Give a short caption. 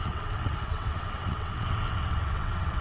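Farm tractor's diesel engine running steadily at a constant speed.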